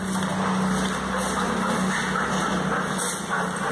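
A steady low motor hum that fades out near the end, with light footsteps on stairs.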